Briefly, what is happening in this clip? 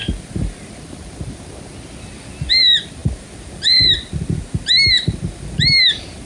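Eurasian sparrowhawk calling.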